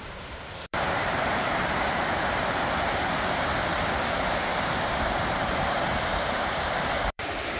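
Mountain river rushing over rocks, a steady loud noise of water, with wind rumbling on the microphone beneath it. The sound drops out for an instant about a second in and again near the end, and is louder between the two drops.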